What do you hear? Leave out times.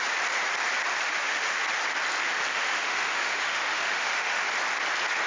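An audience applauding a speaker onto the podium.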